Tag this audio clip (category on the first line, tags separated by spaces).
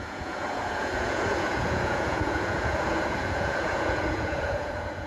Soundscapes > Urban
field-recording Drive-by Tram